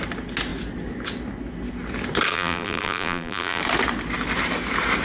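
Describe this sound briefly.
Plastic bag of shredded Parmesan cheese being pulled open: crinkling with a run of sharp clicks.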